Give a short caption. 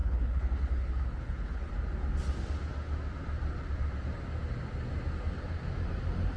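Railway station platform sound with a steady hum.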